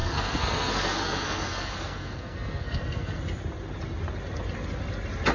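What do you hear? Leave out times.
Heavy diesel earthmoving machinery running.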